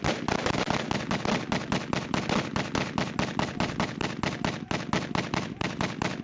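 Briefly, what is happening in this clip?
A group of rifles fired into the air as a gun salute.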